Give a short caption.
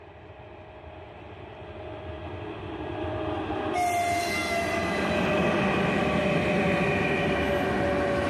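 A 3ES5K 'Ermak' three-section AC electric locomotive hauling a heavy freight train grows louder as it approaches.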